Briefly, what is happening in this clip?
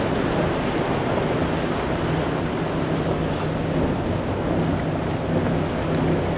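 Speedboat engines droning as boats run past at speed, over the rush of wind and waves.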